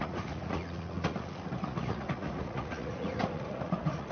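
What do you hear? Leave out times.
San Diego Trolley light rail train passing close by.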